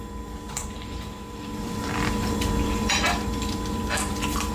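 Close-up eating sounds: chewing a mouthful of baked macaroni and cheese, with a few sharp clicks and taps about one, two, three and four seconds in as the fork and the T-bone steak are handled on the plate. A faint steady hum runs underneath.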